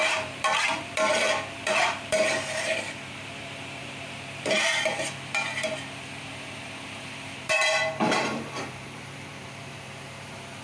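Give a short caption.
A metal ladle stirring and scraping thick curry gravy in a metal kadai, heard as runs of quick scraping strokes against the pan with pauses between them.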